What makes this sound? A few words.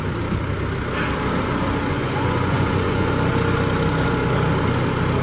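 tractor engine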